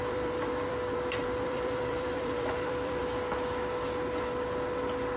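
Portable induction cooktop humming with a steady tone while ground meat is stirred in a ceramic saucepan, a wooden spoon clicking faintly against the pot a few times.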